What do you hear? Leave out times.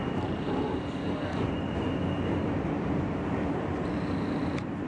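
New York City subway car running, heard from inside the car: a loud, steady rumble and rattle of the train in motion.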